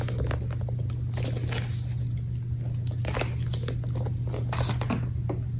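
Handling noise from a quilted handbag being lifted and turned: irregular rustles and crinkles with small clicks, the loudest about one and a half, three and four and a half seconds in. A steady low hum runs underneath.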